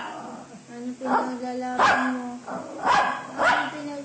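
A small Shih Tzu barking about five times in short, sharp barks, begging for bread.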